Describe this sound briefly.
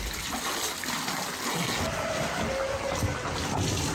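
Water trickling and splashing.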